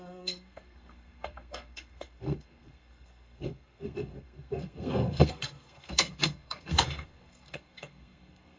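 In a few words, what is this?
cup turner parts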